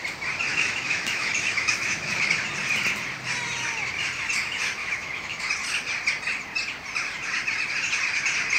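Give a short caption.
Garden birds chirping in a dense chorus, with a few separate short calls standing out.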